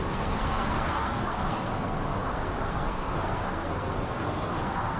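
Steady outdoor ambience: a thin, high, unchanging insect drone over a low steady hiss.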